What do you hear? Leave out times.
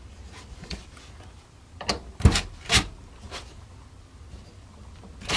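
Cordless drill driving a 3½-inch stainless steel screw down through a wooden decoy head into the body.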